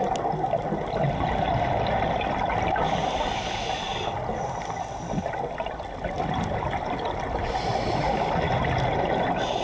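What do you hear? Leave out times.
Scuba diver's regulator breathing underwater.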